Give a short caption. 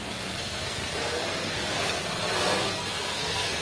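Many stock demolition derby cars' engines revving hard and unevenly together, with repeated sharp crunches of car bodies slamming into each other.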